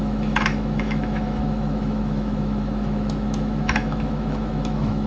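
A handful of scattered clicks from a computer keyboard and mouse, over a steady electrical hum.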